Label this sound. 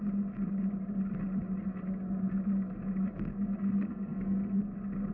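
bicycle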